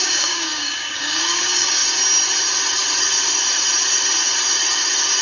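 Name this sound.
blender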